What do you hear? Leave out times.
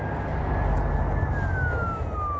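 Emergency vehicle siren wailing: a slow falling sweep.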